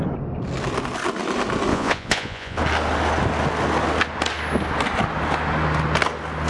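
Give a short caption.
Skateboard wheels rolling on pavement, with repeated sharp clacks and knocks as the deck and wheels strike the ground and a concrete ledge.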